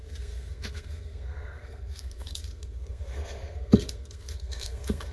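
Separated metal fuel-pump housing parts being handled on cardboard: light scraping and rustling, then two dull knocks about a second apart near the end, over a steady low hum.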